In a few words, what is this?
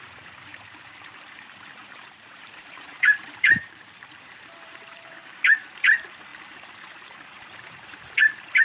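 bulbul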